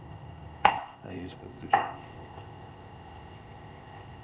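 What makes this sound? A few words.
paper cup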